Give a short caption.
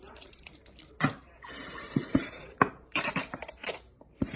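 Runny ketchup squirted from a squeeze bottle onto a hot dog on a plate. It makes a hissing, sputtering stream with many irregular wet splats as the sauce lands and pools.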